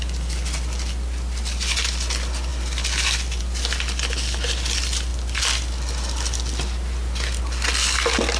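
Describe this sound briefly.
Paper seasoning packet crinkling in short, faint bursts now and then as dry ranch seasoning mix is shaken out of it, over a steady low hum.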